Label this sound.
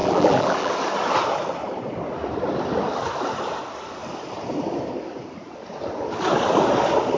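sea waves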